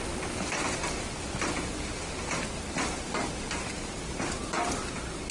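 A utensil knocking and scraping against the side of a metal camping pot while sliced mushrooms are stirred, giving about eight sharp, irregular clicks.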